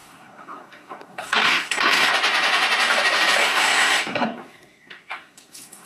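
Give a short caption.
Coins clattering against a hard PVC plastic coin box in two stretches.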